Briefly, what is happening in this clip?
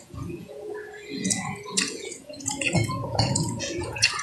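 Close-up eating sounds of people eating with their hands: chewing, lip smacks and small clicks.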